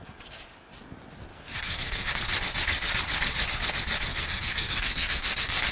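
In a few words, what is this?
emery cloth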